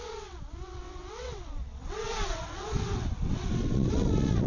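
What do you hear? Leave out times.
A 3D quadcopter's motors and propellers whining, the pitch rising and falling over and over as the throttle changes during aerobatic flight.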